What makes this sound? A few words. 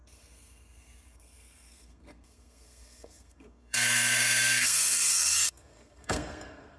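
angle grinder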